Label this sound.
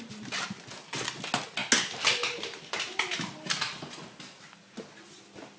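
puppy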